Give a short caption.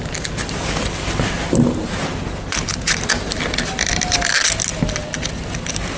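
Metal parts of a DeWalt 18V brushless drill's planetary gear assembly being worked apart by hand: irregular clicks, taps and short scrapes of small gears and rings against the gear housing, with the rustle of knit work gloves.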